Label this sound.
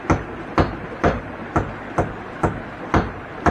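wood striking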